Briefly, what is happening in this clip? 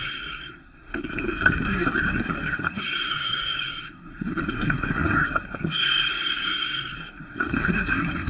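Scuba diver breathing through a regulator underwater.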